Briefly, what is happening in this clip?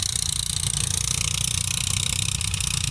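An engine running steadily, with a constant low rumble and a high hiss that do not change.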